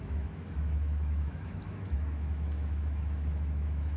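A low rumble that drops out briefly a few times, with a few faint light clicks.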